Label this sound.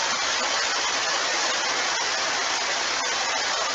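background hiss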